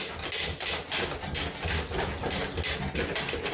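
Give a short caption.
A Husqvarna chainsaw shaken by hand to flush loose chips from its tank.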